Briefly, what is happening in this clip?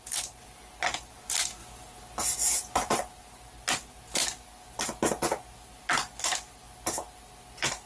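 The rim of a small clear plastic cup tapped repeatedly against the painted board and the paint, stamping rings of paint.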